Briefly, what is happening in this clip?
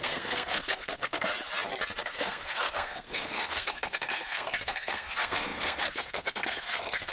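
Snow and ice crunching and scraping as a mass of it breaks loose and slides off a roof.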